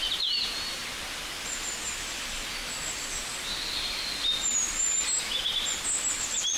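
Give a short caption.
Small birds chirping and calling, many quick high chirps and trills overlapping one another, over a faint steady background hiss.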